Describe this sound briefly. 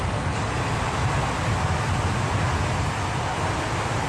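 MTR M-Train electric multiple unit running through an underground station without stopping, heard through the platform screen doors.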